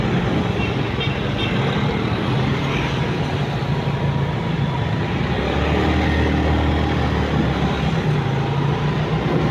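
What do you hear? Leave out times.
Riding a motorcycle in city traffic: the bike's engine hums steadily under a wash of road and wind noise, with other vehicles around.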